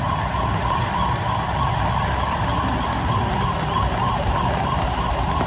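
Steady rain ambience outdoors: an even hiss over a low rumble, with no distinct events.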